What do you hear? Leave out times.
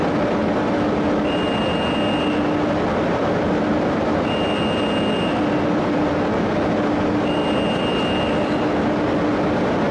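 Calbrandt High Dog railcar indexer running as it pushes a hopper car along the rail: a steady mechanical drone.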